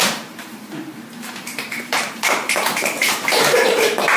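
Small audience clapping, starting scattered about one and a half seconds in and building into steadier, louder applause toward the end. One sharp thump comes right at the start.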